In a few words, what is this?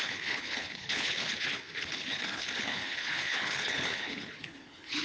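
rose petals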